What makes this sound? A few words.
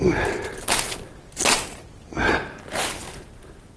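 undergrowth rustling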